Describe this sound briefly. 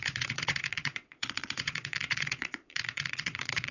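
Fast, continuous typing on a FancyTech Origin 65A custom mechanical keyboard with lubed Geon Black switches, a gasket-mounted POM plate, foam dampening and ABS keycaps.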